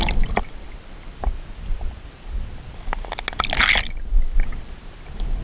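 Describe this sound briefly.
Muffled underwater sound from a GoPro in its waterproof housing, sunk on a magnet-fishing line in a water-filled well: a steady low rumble and gurgling.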